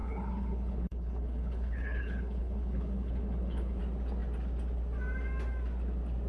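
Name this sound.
cat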